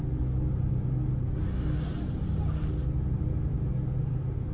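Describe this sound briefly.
Open-mouth snoring of a sleeping woman.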